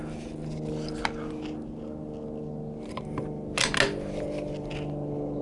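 A single .22LR rimfire rifle shot from a Vudoo bolt-action rifle: a short sharp crack about three and a half seconds in, followed closely by a second crack. A faint steady hum sits underneath, with a small click about a second in.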